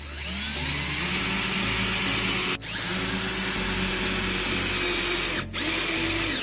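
DeWalt cordless drill running into an Azek PVC deck board. It spins up, runs steadily in three long stretches with two brief stops, and winds down near the end.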